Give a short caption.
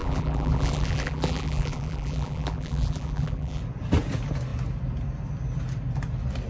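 Plastic and packaging rustling and crinkling as items are handled and packed into a cardboard box.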